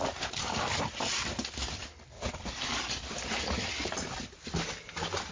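A person scrambling through a tight gap between boulders: uneven scuffs, knocks and scrapes of shoes and hands on stone, with rustling of loose rock and dry leaves.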